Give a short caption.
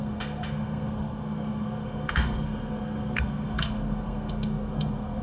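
Scattered, irregular clicks of a computer keyboard and mouse.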